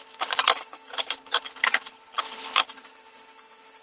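Plastic and metal clicks and rattles of a stick blender being handled, its steel blending shaft and plastic motor body knocking together, in two short clattering bursts, the second ending in a sharper knock about three seconds in.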